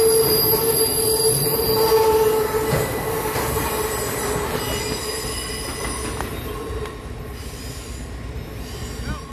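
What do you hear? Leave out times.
Freight cars rolling past with a steady low rumble, their wheels giving off long, high, steady squeals that fade in and out, several pitches overlapping.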